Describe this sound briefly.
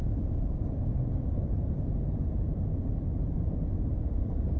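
Steady low rumble of outdoor street noise, with no distinct event standing out.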